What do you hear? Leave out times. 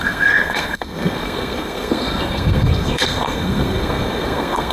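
Small birds chirping.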